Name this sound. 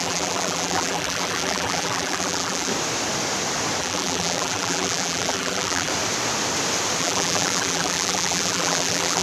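stream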